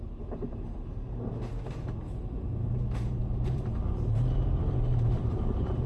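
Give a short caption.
A double-decker bus's engine and running gear heard from inside the bus.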